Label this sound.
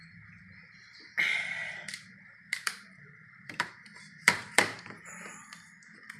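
timing belt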